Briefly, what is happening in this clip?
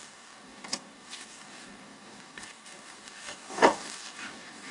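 Light metallic clicks, taps and rubbing from gloved hands handling the angle grinder's aluminium gear housing and its ball bearing, with the rustle of nitrile gloves.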